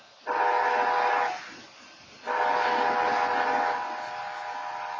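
BNSF locomotive air horn, a steady multi-tone chord, sounding a short blast about half a second in and then a long blast from about two and a half seconds in: the short-then-long close of the long-long-short-long signal for a grade crossing.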